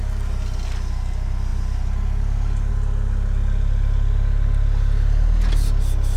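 A vehicle driving on the road: a steady low rumble of engine and road noise, growing slightly louder.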